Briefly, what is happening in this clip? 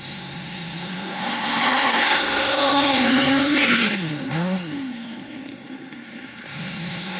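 Large-scale baja RC buggy's small two-stroke petrol engine, revving up and down repeatedly as the car is driven.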